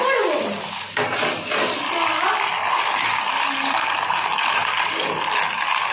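Ice cubes tumbling from a plastic bag into a plastic jug of syrup drink, a steady clattering rattle with the bag rustling, and a few sharp clinks near the end.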